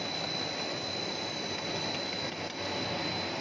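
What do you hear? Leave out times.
Snack pellet extrusion line running: a steady mechanical din with a thin, high, steady whine over it.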